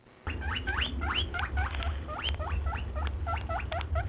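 A rapid run of short, high squeaks, each rising in pitch, about five a second, over a steady low rumble. They start about half a second in.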